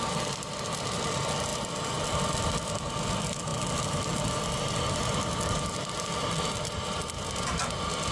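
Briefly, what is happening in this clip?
A steady mechanical hum with a held whine, over a fluctuating low rumble of wind on the microphone.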